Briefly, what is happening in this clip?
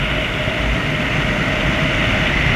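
Airflow rushing past a paraglider pilot's harness-mounted camera in flight: a steady rumble and hiss of wind on the microphone, with a faint steady whistle.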